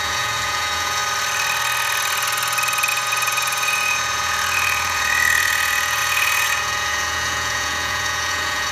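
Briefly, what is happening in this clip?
Harbor Freight mini milling machine running, a steady motor whine as its quarter-inch carbide end mill cuts a flat spot on a pen under hand feed.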